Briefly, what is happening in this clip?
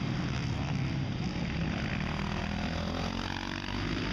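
Several supermoto motorcycles racing, their engines revving up and down, with many overlapping rising and falling pitches as the bikes accelerate and slow through the corners.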